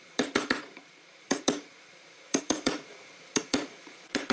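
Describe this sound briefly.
Wooden mallet striking a wood-handled chisel, chopping a mortise into a hardwood slab.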